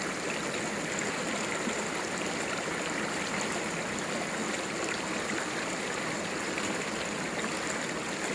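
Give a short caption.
Shallow river running over rocks, a steady rush of water rippling through a stony riffle.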